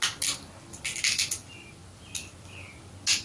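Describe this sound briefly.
Snow crab leg shell cracked and snapped apart by hand.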